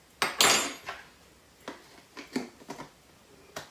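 Kitchen dishes and a teaspoon clattering on a countertop as coffee is measured out: a loud clatter just under half a second in, then a few lighter knocks and clinks.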